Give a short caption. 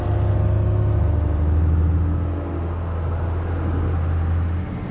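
Cat 272D skid steer's diesel engine running under hydraulic load as it carries and raises a full bucket of chicken manure, its pitch shifting as the operator works the controls.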